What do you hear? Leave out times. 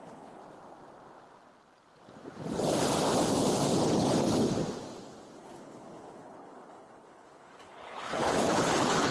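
Sea waves breaking on a pebble beach and against a concrete pier base.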